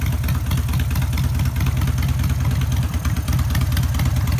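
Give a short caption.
2002 Harley-Davidson Sportster 883R's air-cooled V-twin idling steadily through aftermarket short shot exhaust pipes, a loud, even run of exhaust pulses.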